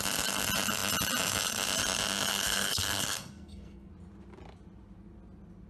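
Arc welding on laser-cut steel: a steady, loud crackle and frying from the arc as a breastplate is welded on, which stops abruptly about three seconds in.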